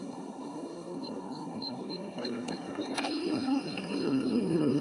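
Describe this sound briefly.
Boeing 767-300ER airliner on final approach, its twin General Electric CF6-80C2 turbofans heard as a low rumble that grows steadily louder as the jet draws nearer.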